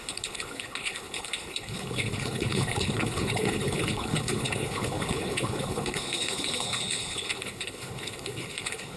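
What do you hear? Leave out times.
Muffled underwater noise heard through a camera housing.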